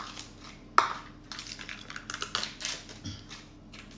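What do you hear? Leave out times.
A spatula scooping ricotta out of a plastic tub and knocking against a glass mixing bowl.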